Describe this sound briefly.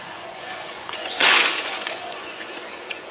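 A machete chopping into a cinnamon stem.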